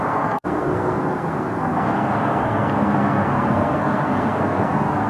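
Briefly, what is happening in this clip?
Steady outdoor background noise of distant road traffic, with the low hum of a vehicle engine swelling now and then.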